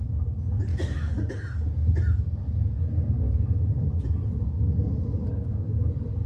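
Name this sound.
cough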